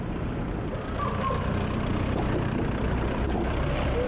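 Steady low hum of an idling vehicle engine in street ambience, with a couple of brief faint sounds about two and a half and three and a half seconds in.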